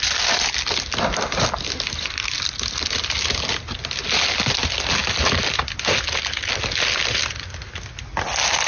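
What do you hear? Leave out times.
Irregular spells of crinkling and rustling.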